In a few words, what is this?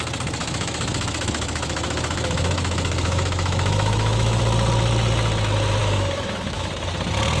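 diesel engine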